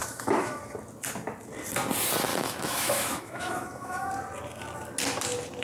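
Soft handling sounds of masking tape being pressed and smoothed down onto watercolour paper: a few light taps and a short rasping rub about one and a half seconds in.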